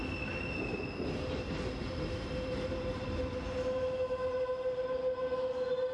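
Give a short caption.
Amtrak passenger train cars rolling past at close range, rumbling.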